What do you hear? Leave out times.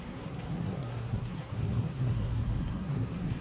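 Rain striking a car over steady engine and road noise.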